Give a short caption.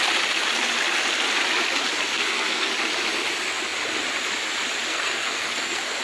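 Shallow forest river running over rocks.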